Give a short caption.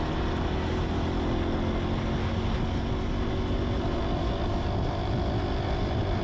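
Honda Super Cub C125's air-cooled single-cylinder four-stroke engine and exhaust running while the scooter is ridden, over a steady rumble of wind and road noise.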